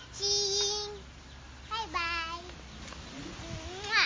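A young boy singing two long held notes, the second about two seconds after the first.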